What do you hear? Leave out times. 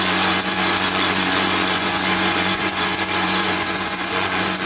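A boat's engine running steadily with a constant hum, mixed with wind and water noise.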